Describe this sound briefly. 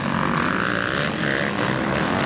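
Several dirt bike engines revving up and down as the bikes race by.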